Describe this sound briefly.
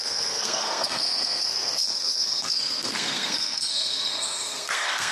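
Basketball game sounds in a large hall: a ball bouncing on the wooden floor, sneakers squeaking and voices echoing.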